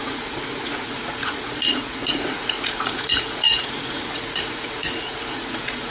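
A metal spoon clinking against a dinner plate: about ten sharp, short clinks, starting about two seconds in, the loudest two in the middle. A faint steady hum runs underneath.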